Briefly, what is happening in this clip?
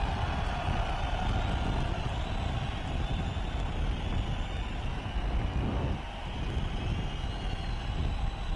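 Mountain bike descending a dirt and rock trail at speed: loud wind buffeting on the helmet-camera microphone and tyres rattling over the ground.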